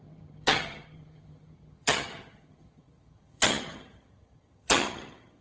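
Heavy hammer striking steel on a lathe holding a truck wheel rim: five hard metal blows about a second and a half apart, each ringing briefly.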